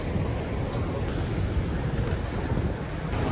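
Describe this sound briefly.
Steady low rumble of outdoor street noise, with wind buffeting the phone's microphone.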